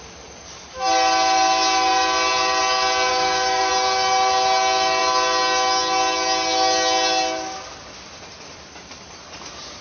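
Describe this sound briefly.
Freight train rolling by with steady wheel and car noise.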